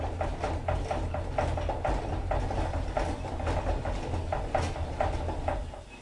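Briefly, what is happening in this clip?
Honey extractor spinning frames: a steady mechanical rumble with constant rattling and clatter.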